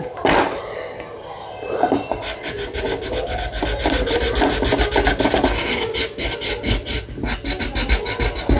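A sharp click about half a second in, then rapid, regular scratchy rubbing on paper from about two and a half seconds in.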